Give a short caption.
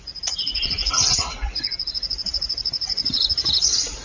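Forest insects calling.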